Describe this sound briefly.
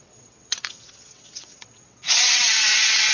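Oscillating multi-tool running with a steady high buzz as its blade saws through the neck of a plastic scrub brush. Its pitch sags a little as the blade bites.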